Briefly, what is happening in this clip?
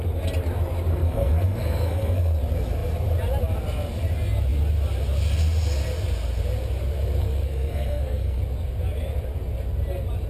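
A 1979 Volkswagen Golf GTI's four-cylinder engine idling as a steady low rumble, heard from inside the car's cabin, with people talking around it.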